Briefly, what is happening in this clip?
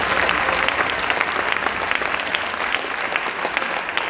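Audience applauding with many hands clapping.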